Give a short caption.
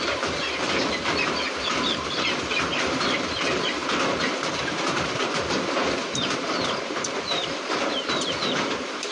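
Mushrooms and beaten egg bubbling and sizzling in a metal wok, with scrapes and sharp clicks of a metal spatula against the pan as it is stirred.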